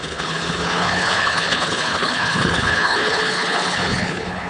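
Small moped scooter engine running at a steady speed, a constant buzzing tone over road and wind rush. It is louder through the middle and eases off after about four seconds.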